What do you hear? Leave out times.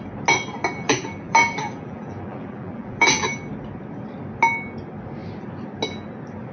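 Eating utensil clinking against a bowl of noodles.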